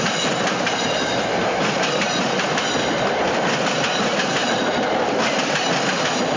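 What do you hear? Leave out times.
New Jersey Transit electric train, an ALP-46 locomotive with Comet V coaches, approaching and passing close by at speed. A rumble builds with a few steady tones over it.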